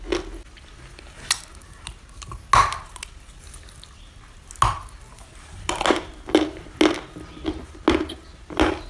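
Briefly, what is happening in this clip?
Close-up chewing of dry clay chunks, with sharp crunches as the clay is bitten and ground between the teeth. The crunches come in quick runs.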